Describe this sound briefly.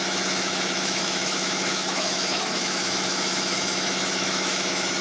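Automatic wood chamfering and milling machine running: a steady, even machine drone with a strong pitched hum.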